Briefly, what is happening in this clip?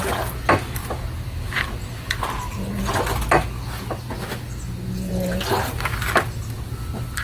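Sharp slaps and thuds from a taekwondo poomsae performed solo.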